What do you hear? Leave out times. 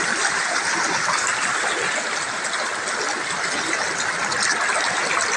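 Shallow rocky river flowing and splashing over stones, a steady rushing and rippling of water.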